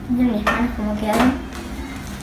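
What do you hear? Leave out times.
Pink slime being gathered up and pressed against a wooden tabletop by hand, making about half a dozen short, sticky smacks.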